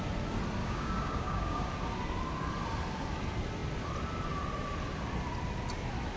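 Outdoor street ambience: a steady low rumble, with a faint wavering tone that rises and falls twice.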